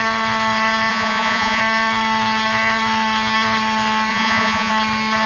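Dremel Micro cordless rotary tool fitted with a 7103 diamond wheel point, running at a steady speed while it etches a wine glass: an even, unchanging motor whine.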